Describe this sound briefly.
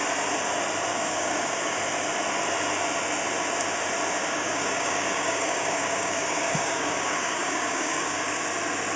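Large Freeze-Breeze air rotor fan running at full mains power, a steady motor whir with air rushing out.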